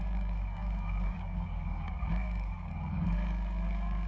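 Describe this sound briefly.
Honda Shadow cruiser's V-twin engine running in a steady low rumble under way in traffic. Over it, the engines of surrounding motor scooters rise and fall in pitch as they speed up and slow down.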